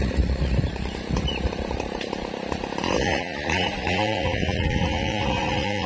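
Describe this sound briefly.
Two-stroke chainsaw cutting sengon (albizia) logs.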